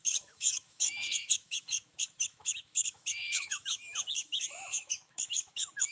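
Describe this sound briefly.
Hand-reared fledgling songbirds begging for food while being fed mealworms with tweezers.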